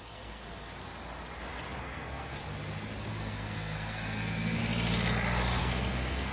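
A motor vehicle driving past on a city street, its low engine hum growing louder to a peak about five and a half seconds in and then fading away, over steady traffic noise.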